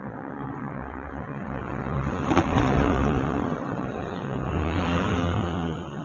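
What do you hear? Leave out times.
A motor vehicle on the street passing close by.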